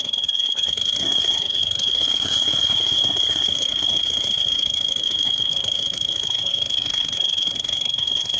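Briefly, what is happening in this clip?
A child's toy trumpet on a motorcycle's crankcase-breather hose, blown by the idling engine's breather pulses: a steady high-pitched whistle over the engine's rapid idle pulsing.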